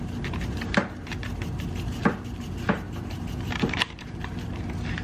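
Irregular sharp clicks and taps of a plastic seasoning shaker being shaken and knocked over an open plastic zip-top bag of flour, over a steady low hum.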